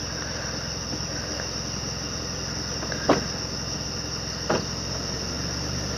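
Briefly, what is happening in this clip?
Steady, high-pitched drone of insects.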